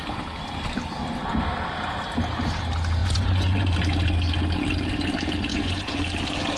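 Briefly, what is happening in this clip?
Water draining from a hose into a plastic bucket.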